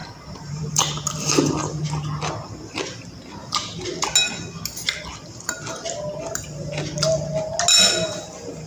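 A person eating noodle soup with a fork and spoon: noodles slurped, chewing, and cutlery clinking against a glass bowl, in irregular short bursts, the loudest a little after seven and a half seconds in.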